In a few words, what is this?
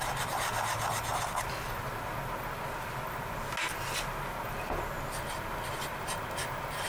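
fountain pen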